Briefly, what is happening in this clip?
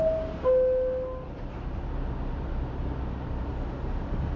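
R62A subway car: a two-note door chime.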